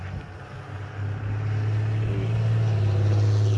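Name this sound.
passing vehicle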